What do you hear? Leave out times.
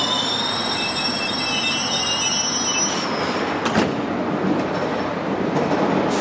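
London Underground S Stock train pulling out of the platform.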